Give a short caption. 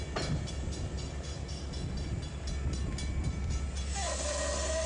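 Metra bilevel passenger coaches rolling past close by as the train pulls out of the station: a steady low rumble with the wheels clicking over rail joints.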